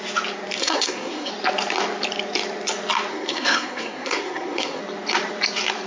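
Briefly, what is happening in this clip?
Close-miked chewing with many sharp, irregular crunches, from eating spicy stir-fried pork cartilage (odolbyeo). A faint steady hum runs underneath.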